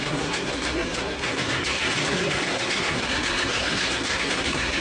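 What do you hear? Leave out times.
Homemade single-axis shake table running, its motor and crank driving the platform back and forth in a rapid, even clatter with a steady motor hum, shaking a small model building.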